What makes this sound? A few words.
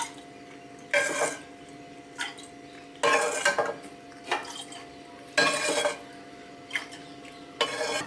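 ladle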